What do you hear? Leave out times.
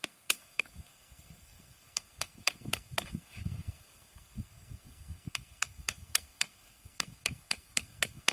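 Machete blade tapping on the bamboo sticks of a handmade bamboo bird trap.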